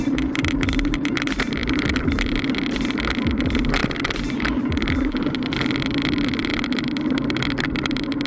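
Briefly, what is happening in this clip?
Riding noise from a 2011 Trek 3700 mountain bike on the road: a steady, loud hum with many small clicks and rattles throughout, picked up by the bike-mounted action camera.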